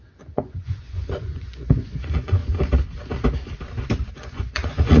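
Screwdriver jabbed again and again through a ceiling, giving a string of irregular crunching pokes and scrapes as holes are punched around a marked circle to cut out a vent opening. A louder thump comes near the end.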